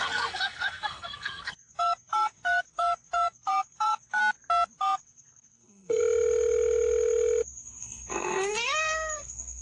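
Telephone-style beeps: after a short burst of rustling noise, ten evenly spaced beeps, then a steady dial tone lasting about a second and a half. Near the end comes a short rising cry that levels off, like a cat's meow.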